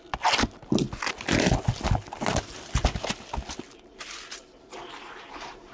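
A sealed cardboard trading-card hobby box in its plastic wrap being handled and slid on a table: a dense run of crinkles, scrapes and taps, easing to softer rustling about three and a half seconds in.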